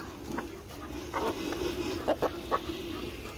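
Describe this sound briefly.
Chickens clucking, with a rooster crowing.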